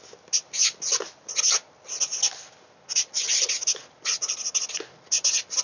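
Felt-tip marker writing on a lined notebook page: a run of short, quick strokes with brief pauses between them as words are written.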